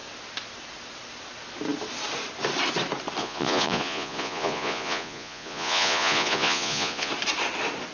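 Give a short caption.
Cardboard model-kit box being handled: irregular scraping and sliding of cardboard against hands and the cutting mat as it is turned over and opened.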